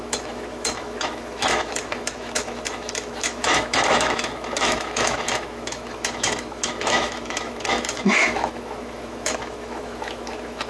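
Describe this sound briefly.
Wire whisk stirring a custard base in a metal saucepan, its wires clicking and tapping against the pan in a quick, uneven run.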